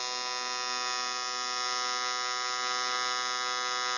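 AC TIG welding arc on aluminum from a Longevity Tigweld 200EX set to 120 Hz AC frequency: a steady buzz pitched at twice the 60 Hz starting frequency.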